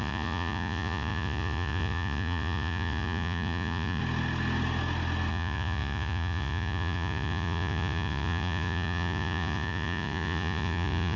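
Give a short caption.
Mahindra tractor's diesel engine running steadily while the tractor works a box blade through dirt.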